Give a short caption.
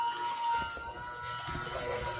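Clamp-on portable bucket washing machine running, its electric motor giving a steady high whine while it churns soapy water and clothes in the bucket.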